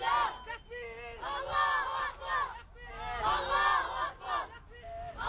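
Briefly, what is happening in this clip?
Protest crowd chanting slogans in unison, led by boys' high voices, shouted in four short phrases with brief pauses between them.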